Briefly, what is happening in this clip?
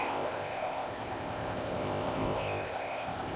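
Dyson upright vacuum cleaner running, its cleaner head pushed back and forth over carpet.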